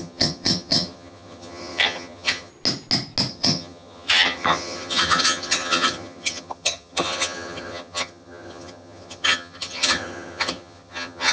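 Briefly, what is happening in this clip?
Light metal-on-metal taps and clinks as a turned collar and the bar of an anvil hold-down clamp are seated in the anvil's pritchel hole.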